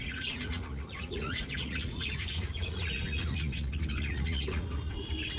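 A budgerigar colony chirping and chattering: many short, overlapping calls, with one longer held call near the end.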